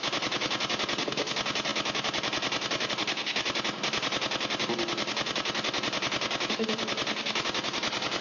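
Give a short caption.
SB7 spirit box, with its telescopic antenna extended, sweeping rapidly through radio frequencies.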